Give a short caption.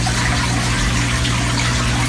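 Aquarium filter pump running: a steady splash and trickle of circulating water over a constant low hum.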